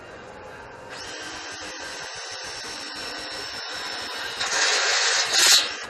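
Cordless drill spinning up about half a second in and boring into the steel angle-iron cart frame: a steady whine that gets louder and harsher about four and a half seconds in, then stops shortly after.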